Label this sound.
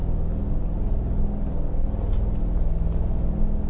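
rumble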